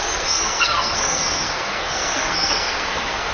swoosh of a gentle waterfall, ducks swimming around, upset tern on one of the roof, traffic noise from the main street nearby